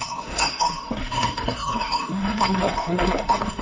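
Goats moving about on a slatted wooden floor, their hooves knocking and clattering on the boards at irregular moments.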